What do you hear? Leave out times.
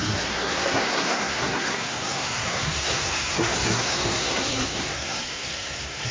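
Pressure-washer jet spraying water against a tractor's tyres and bodywork, blasting off caked dust and mud: a loud, steady hiss that swells and eases a little as the jet moves.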